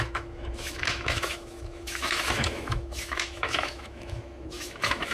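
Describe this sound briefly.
Magazine pages being handled and turned.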